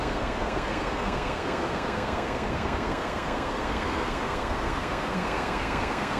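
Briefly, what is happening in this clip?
Steady rush of a shallow creek flowing.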